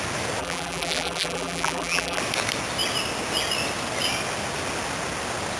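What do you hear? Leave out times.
Small birds singing in short, repeated chirpy phrases over a steady rush of flowing creek water.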